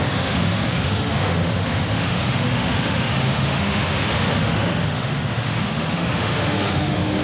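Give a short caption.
A pack of V8 demolition derby cars running together, a loud, steady engine din.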